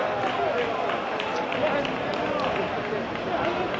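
Several men's voices talking and calling out over one another on an outdoor football pitch, with a couple of brief sharp knocks about one and a half seconds in.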